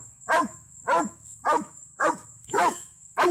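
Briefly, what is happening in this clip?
A four-month-old pup barking treed up at a tree trunk.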